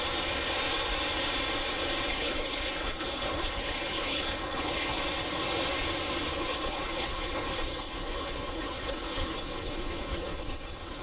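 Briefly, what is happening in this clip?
Boeing 747-8F freighter taxiing on its four GE GEnx turbofans.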